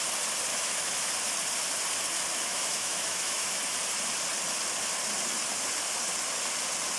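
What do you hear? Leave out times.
Garden waterfall pouring steadily down a stepped cascade of stacked stone rocks and splashing into a pond below.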